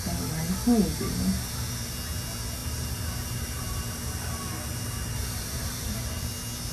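Room tone: a steady low hum with a faint hiss, unchanging through the quiet stretch.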